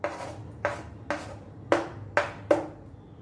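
A metal spoon knocks and scrapes against a wooden cutting board and a glass bowl as diced boiled potato is pushed into the bowl. There are about eight sharp taps, each a little over half a second apart.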